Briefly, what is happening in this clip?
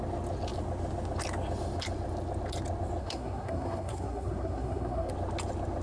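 Steady low hum of a car idling, heard from inside the cabin, with scattered small clicks and scrapes as a wooden spoon works in a paper bowl during eating.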